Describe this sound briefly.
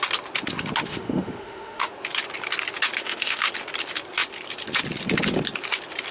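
Crinkly plastic shrink wrap crackling and tearing as it is cut and peeled off a battery pack's cylindrical cells, with a few low thuds from handling the pack.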